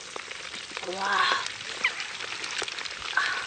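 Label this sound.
frying food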